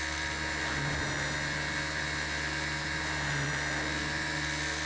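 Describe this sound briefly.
T 250 RC helicopter in flight, heard from a camera mounted on its frame: a loud, steady whine made of many tones at once.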